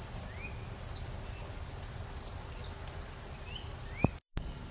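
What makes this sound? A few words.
insects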